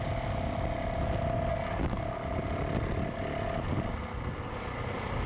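Four-stroke 450cc dirt bike engine running steadily under way, with wind rushing over the microphone. A steady whine sits above the engine and cuts out briefly a couple of times.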